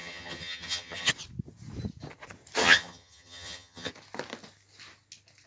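Rustling, knocking and scraping handling noise from a phone being carried and moved about, a string of irregular clicks with the loudest about three seconds in, dying away near the end.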